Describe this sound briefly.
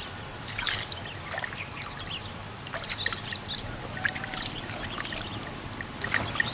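Water splashing, trickling and dripping as hands scoop through a shallow muddy puddle.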